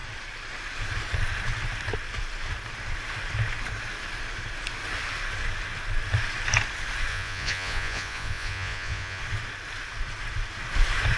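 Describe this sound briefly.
Whitewater rushing and splashing around a kayak running a rapid, with low thuds of water against the boat.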